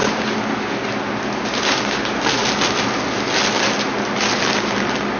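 Clear plastic shrink-wrap crinkling in short bursts as it is peeled off a vinyl LP sleeve, over a faint steady hiss.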